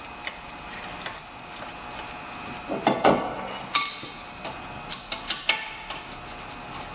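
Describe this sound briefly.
Screwdriver turning the retaining screw that holds a new rear brake rotor onto the hub of a Kia Spectra: metallic scraping and small clinks, with a few sharper metal-on-metal knocks.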